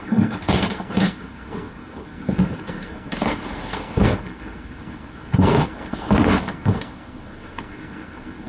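Unboxing handling sounds: a box and its packaging being opened and handled, making irregular knocks, scrapes and rustles, the loudest about six seconds in.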